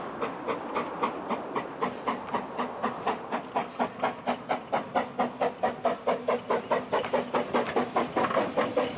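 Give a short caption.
Narrow-gauge steam tank locomotive No. 7 'Tom Rolt' of the Talyllyn Railway.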